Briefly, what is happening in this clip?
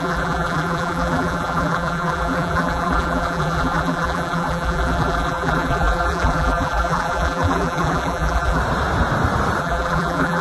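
A waterfall dropping in two steps over rock into a shallow pool: a steady rushing noise that holds an even level throughout.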